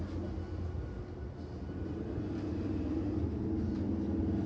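A steady low mechanical hum with a deep rumble underneath, growing somewhat louder toward the end.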